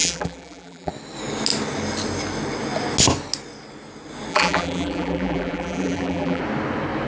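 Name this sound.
test tube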